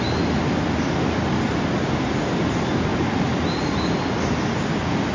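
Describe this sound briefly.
Tropical forest ambience.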